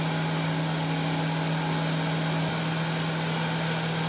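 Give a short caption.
A steady low mechanical hum, even in level.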